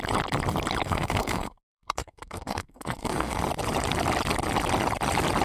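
Water splashing and churning as a large fish thrashes in a net. The splashing breaks off for a moment about one and a half seconds in, then carries on.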